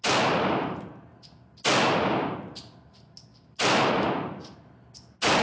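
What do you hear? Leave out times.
Pistol shots from a full-size Smith & Wesson M&P M2.0 firing Federal Range and Target ammunition.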